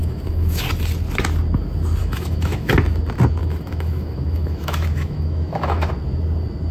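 Paper instruction sheet rustling and crackling in several short bursts as it is unfolded and handled, with a few sharp clicks. Near the end there is a brief rattle of the clear plastic blister tray being handled. A faint low hum runs underneath.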